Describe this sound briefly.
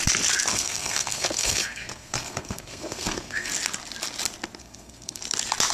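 Clear plastic shrink-wrap crinkling and crackling as it is handled and peeled off a DVD box set.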